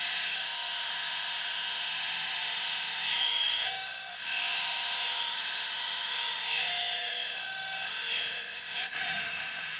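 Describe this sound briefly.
6-inch bench grinder running with a steady hum.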